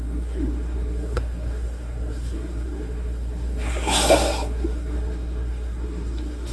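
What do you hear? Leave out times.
Steady low hum with a faint steady tone underneath.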